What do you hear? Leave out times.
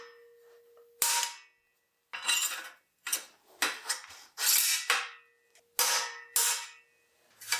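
Metal bicycle parts knocking and clanking as a fork steerer and headset parts are fitted into the head tube of a steel Wicked Fat Chance frame in a repair stand.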